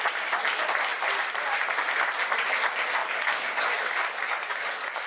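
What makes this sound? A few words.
applause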